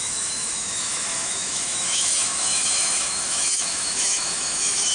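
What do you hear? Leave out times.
Foredom flex-shaft rotary carver spinning a carbide burr against wood, grinding and shaping a small carving.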